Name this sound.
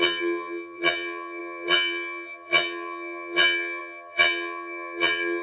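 church bell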